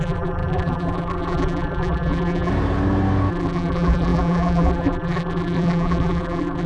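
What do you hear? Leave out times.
Ferris mower's engine running steadily under load as the deck cuts through tall, dense grass and weeds, its hum wavering slightly now and then.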